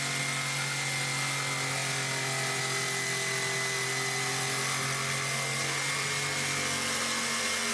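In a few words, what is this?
power tool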